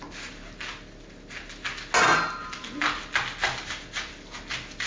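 Kitchen knife cutting through a head of cabbage on a cutting board: a series of short crunching, scraping strokes, the loudest about two seconds in.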